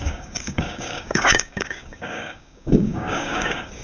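Trading cards being handled and slid against one another, with scattered soft clicks, one sharp snap about one and a half seconds in, and a longer rustle near the end.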